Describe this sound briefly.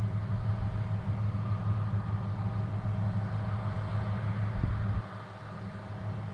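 John Deere X9 1100 combine running under load while harvesting, a steady drone of engine and threshing machinery.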